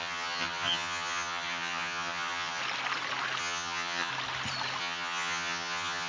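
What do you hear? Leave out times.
Steady rushing of a flowing stream.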